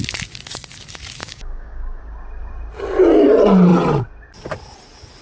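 A few crackly clicks, then one loud, rough animal call about two and a half seconds in, roughly a second long and falling in pitch, like a large animal's roar.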